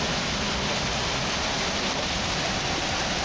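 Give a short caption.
Heavy rain pouring down on a wet street, a loud steady hiss of downpour that does not let up.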